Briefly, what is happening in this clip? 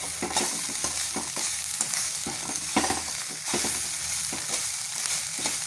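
A slotted steel spatula scrapes and stirs a soya-chunk and vegetable momo filling in a hot kadhai, over a steady frying sizzle.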